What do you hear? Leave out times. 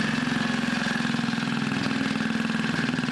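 Turbocharged rotary engine in an ATV, idling briefly.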